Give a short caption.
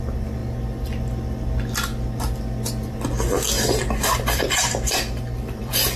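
Eating sounds from shrimp and snow crab eaten by hand.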